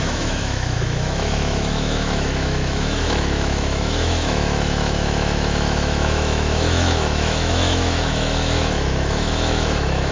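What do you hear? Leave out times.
Yamaha FZ25's single-cylinder engine running steadily under load at low speed as the motorcycle foot-pushes a stalled car, gathering speed slowly.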